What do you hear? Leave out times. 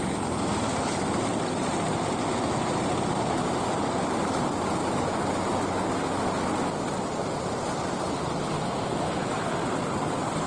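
Auto rickshaw engines running as the three-wheelers drive through flood water on the road, with water splashing and hissing around the wheels.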